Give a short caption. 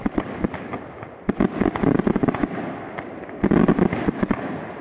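Aerial fireworks bursting in a rapid barrage of bangs and crackling.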